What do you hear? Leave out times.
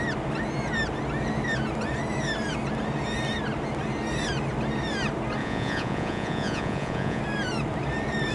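Downy peregrine falcon chicks begging while being fed.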